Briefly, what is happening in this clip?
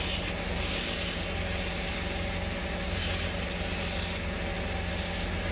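Wood lathe motor running steadily with an even hum, turning teak.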